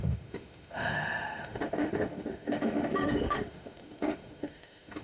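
Metal pressure cooker lid being twisted open and lifted off the pot: metal scraping and squealing against the rim about half a second in and again around two and a half seconds in, with knocks, and a sharp clank near the end.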